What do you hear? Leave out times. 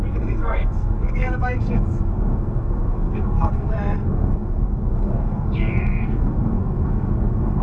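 Cabin noise of a Mk7 Volkswagen Golf R with its 2.0-litre turbocharged four-cylinder, driving at a steady pace: a constant low engine and road rumble with no sharp revving.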